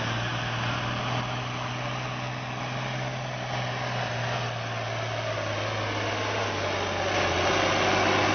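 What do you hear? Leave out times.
Minneapolis-Moline hot stock pulling tractor's diesel engine at full throttle under load while pulling the sled.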